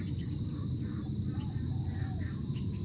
Zhonggua Rd., 桃米里 Puli Township - Early morning
Early morning, Frogs sound, Bird calls, Aircraft flying through, Bird calls
Zoom H2n MS+XY
Nantou County, Taiwan, 10 June, ~06:00